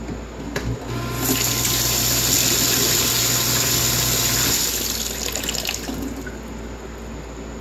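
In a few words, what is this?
water faucet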